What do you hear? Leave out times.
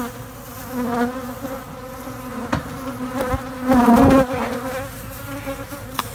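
Africanized honey bees buzzing steadily in the air around a worked hive.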